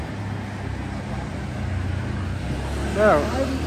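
Road traffic: a vehicle engine running with a steady low rumble. A person's voice comes in briefly near the end.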